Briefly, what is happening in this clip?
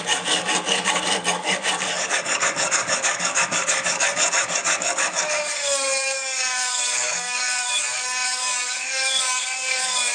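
A hand file scraping across the rusty steel of a bayonet in quick repeated strokes.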